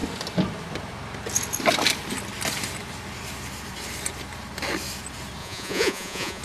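Rummaging through a handbag in a parked car: scattered clinks and rustles at irregular moments, like keys and small items knocking together, over the steady low hum of the idling engine.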